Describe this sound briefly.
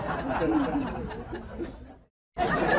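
Many people laughing and chattering in a dense mix of voices.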